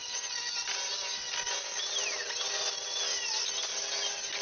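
Handheld circular saw running steadily and cutting through the overhanging ends of wooden deck boards to trim them flush.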